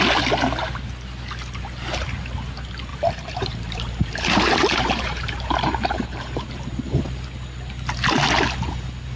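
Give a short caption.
River water splashing and sloshing as a man wades and plunges his arms and body into it, feeling about by hand. The sound comes in irregular bursts.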